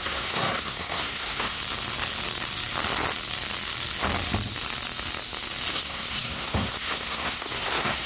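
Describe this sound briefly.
Ultrasonic dishwasher running in a sink full of water: a steady high hiss over a low hum, with a constant fine crackling from the water.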